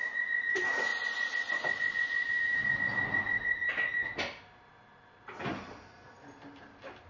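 London Underground 1973 Stock train's door-closing warning: a steady high tone for about four seconds, then the sliding saloon doors shut with a sharp knock, followed by a second knock a second or so later.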